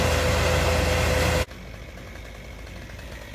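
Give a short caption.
A brush chipper runs steadily with a strong low hum and a held tone.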